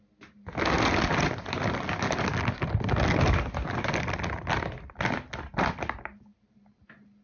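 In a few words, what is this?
food bag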